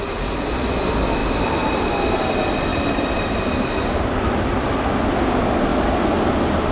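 A tram rolling past on street tracks: a steady rumble that swells as it comes by. A whine slowly falls in pitch, and a set of high steady tones stops about four seconds in.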